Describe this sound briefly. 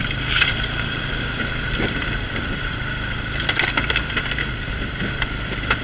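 ATV engine running steadily at low speed while the machine rolls over a cleared woodland trail, with sticks and brush cracking under the tyres. There are scattered sharp snaps.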